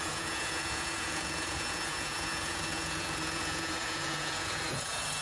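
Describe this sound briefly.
Milwaukee M18 cordless drill running at speed, its bit cutting through an aluminium panel into the iron frame beneath to make rivet holes.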